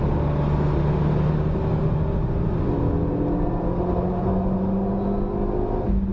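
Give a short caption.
Renault Mégane RS250's turbocharged 2.0-litre four-cylinder engine pulling hard on a race circuit, heard inside the cabin over tyre and road rumble.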